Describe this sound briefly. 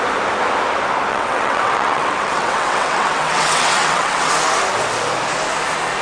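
Urban road traffic noise.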